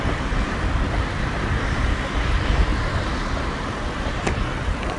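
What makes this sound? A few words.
road traffic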